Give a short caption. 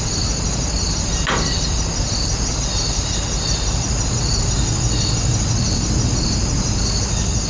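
Crickets chirping in a steady, evenly repeating rhythm, with a continuous high trill above the chirps.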